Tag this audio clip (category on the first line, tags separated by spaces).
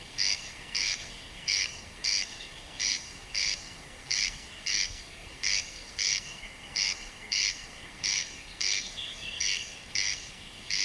Soundscapes > Nature
ambience ambient birds corncrake field-recording nature soundscape